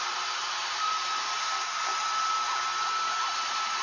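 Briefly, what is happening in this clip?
Mondial electric hand mixer running at top speed, its beaters whipping instant coffee, sugar and hot water into whipped coffee.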